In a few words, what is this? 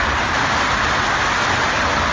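fountain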